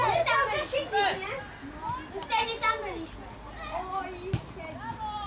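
Young footballers shouting and calling to each other on the pitch, high boys' voices in short bursts, with one dull thud about two-thirds of the way through.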